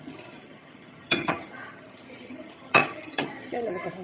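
Metal spoon clinking against a glass dish: one sharp ringing clink about a second in, then a cluster of three quick clinks near the three-second mark.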